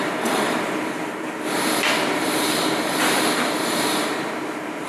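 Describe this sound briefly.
Small metal spatula scraping and rubbing across a plate as a paste is spread, with a few sharp clicks of the utensil against it, over a steady hum of kitchen machinery.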